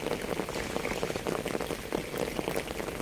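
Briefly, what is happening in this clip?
Steady rain falling, thick with the small clicks of individual drops, with a few louder drops standing out now and then.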